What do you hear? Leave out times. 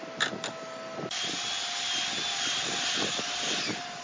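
Electric power sanders, a belt sander and an angle grinder fitted with a sanding disc, running against red hardwood boards: a steady hiss of abrasive on wood over a motor whine. The sound breaks off abruptly several times and starts again.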